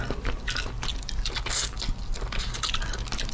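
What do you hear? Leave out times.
Eating boiled crayfish close to a clip-on microphone: biting and chewing, with many sharp clicks and crackles as the shells are cracked and peeled.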